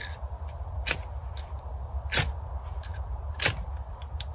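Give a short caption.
Knife scraping in short, sharp strokes while tinder is prepared for a fire.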